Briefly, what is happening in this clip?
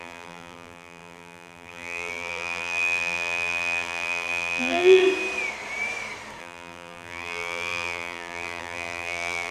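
Rushing, wind-like whoosh that comes in three swells. Each swell carries a high, held whistling tone that bends up and down near its ends.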